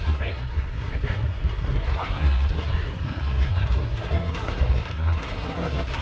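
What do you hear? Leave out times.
Off-road 4x4 engines crawling over rock under load, revving up and down in low gear.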